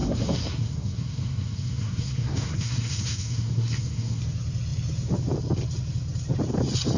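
A deck-wash hose spraying water onto a ship's steel deck: a hiss over a steady low rumble, with irregular louder rushes in the second half.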